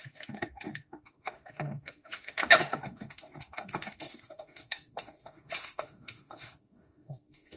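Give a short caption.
Scattered clicks and taps of metal bolts and parts being handled and fitted onto a spring balancer's casing by hand.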